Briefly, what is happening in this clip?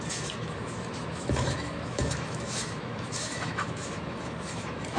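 A Belgian Malinois licking out an empty cast-iron skillet: irregular wet tongue laps with small clicks and knocks against the pan.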